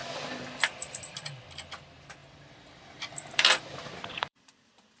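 Sharp metallic clinks and knocks of aluminium blocks being handled in a milling-machine vise, the loudest cluster a little before the end. About three-quarters through, the sound drops abruptly to faint room tone with a few light ticks.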